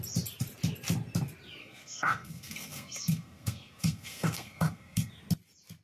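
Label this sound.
grinding stone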